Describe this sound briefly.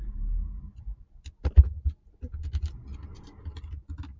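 Irregular small clicks and taps of metal parts and a screwdriver being handled as a laptop's copper CPU heatsink is set in place and screwed down.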